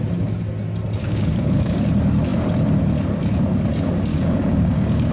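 Airboat running: a steady engine drone that grows louder about a second in.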